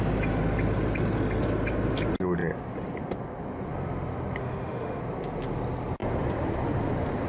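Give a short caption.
Road noise inside a moving car's cabin.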